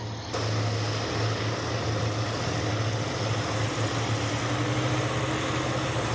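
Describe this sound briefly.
Airlander 10 hybrid airship's engines and propellers droning steadily as it lands, with a strong low hum.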